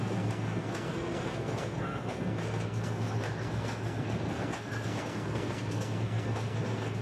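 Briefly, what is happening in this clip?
Passenger train of coaches rolling past close by, its wheels clattering over the rail joints.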